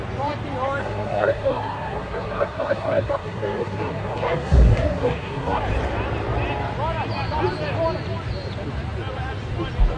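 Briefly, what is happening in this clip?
Field-side crowd and player voices at a football match: scattered distant shouts and chatter over a steady low rumble.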